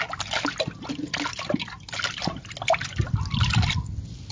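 A hand swishing and splashing liquid around in a plastic bucket, in many irregular splashes. Later, water trickles from a small glass jar tipped into the bucket.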